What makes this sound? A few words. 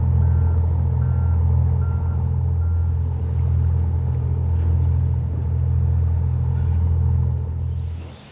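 truck engine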